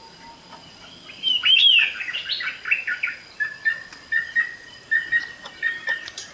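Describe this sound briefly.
Several forest birds calling.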